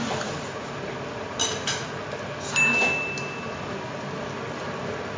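Metal spoon and utensils knocking against a large stainless steel pot while stir-fried bean sprouts are tossed. Two light clinks come about a second in, then a sharper strike rings out as one clear tone for about a second, over a steady background hum.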